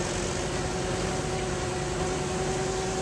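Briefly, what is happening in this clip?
Amphibious ATV engine running at a steady, even drone as the vehicle wades through deep water.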